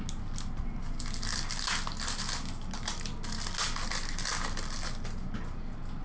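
Foil wrapper of a trading-card pack crinkling as it is torn open and handled, with a few light sharp clicks.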